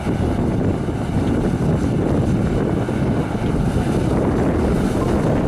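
Claas Lexion 530 combine harvester running steadily, a continuous low rumble with wind buffeting the microphone.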